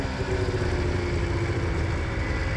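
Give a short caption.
Snowmobile engine running under steady throttle while riding.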